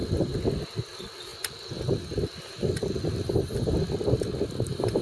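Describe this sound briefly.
Wind rushing over the microphone of a camera on a moving bicycle, uneven and gusty.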